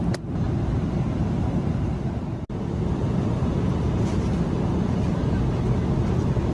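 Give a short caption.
Steady in-flight cabin noise of a Boeing 777-200LR, the low rush of engines and airflow.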